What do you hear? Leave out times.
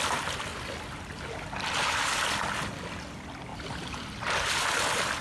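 Swimmer doing butterfly stroke.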